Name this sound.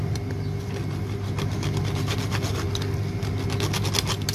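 file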